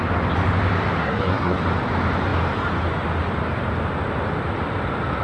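Steady distant vehicle rumble with a constant low hum.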